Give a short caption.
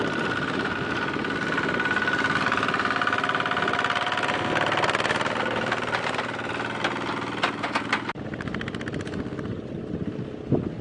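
Single-cylinder diesel engines of Kubota ZT140 walking tractors running steadily with a knocking chug, working hard as they pull loaded trailers through deep mud.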